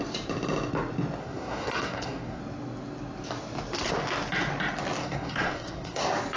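Knife cutting through baked cornbread and scraping and clinking against a metal baking pan, in scattered short strokes.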